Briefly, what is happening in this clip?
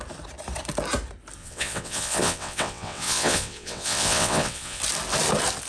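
Cardboard box and plastic bubble-wrap packaging being handled during an unboxing: irregular rustling and crinkling with small scrapes and taps.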